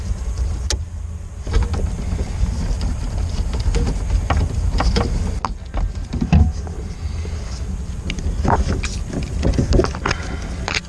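Scattered clicks and knocks of gloved hands working among wiring and the control unit inside a boat console, the loudest a little past halfway, over a steady low rumble.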